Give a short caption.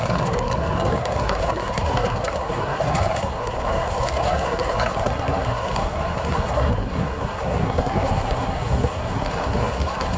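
Steady rush of wind over a bike-mounted action camera's microphone as a road bike is ridden at speed, mixed with tyre noise on wet asphalt.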